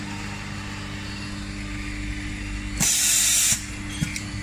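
Steady low machine hum from the insertion press, then about three seconds in a sharp hiss of compressed air venting for under a second, followed by a couple of light clicks.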